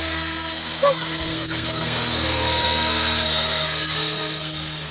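Radio-controlled model helicopter flying overhead: a steady high motor whine over a low rotor hum, growing louder toward the middle and then easing off as it moves away.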